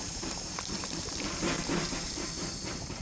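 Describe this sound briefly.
A steady high hiss.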